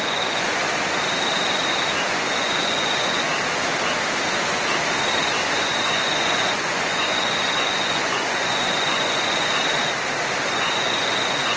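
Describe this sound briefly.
Steady heavy rain, a dense even hiss.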